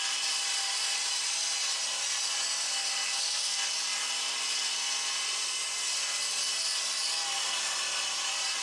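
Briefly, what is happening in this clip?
Circular saw running through a continuous cut: a steady, hissy whine.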